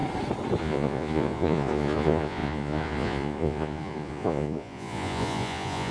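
Kobelco SK210LC-10 long-reach excavator's diesel engine running as the machine swings and lowers its long arm, under heavy wind buffeting on the microphone.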